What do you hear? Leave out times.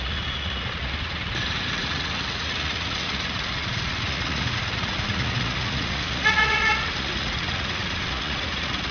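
Heavy road traffic of trucks and motorbikes: a steady engine rumble.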